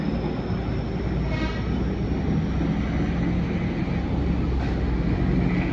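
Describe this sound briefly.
Heavy diesel engine of a high-deck tour bus running as it swings round a tight hairpin bend, amid passing road traffic. Short high-pitched squeals come and go a few times.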